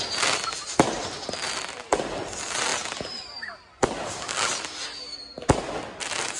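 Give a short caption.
Aerial fireworks going off.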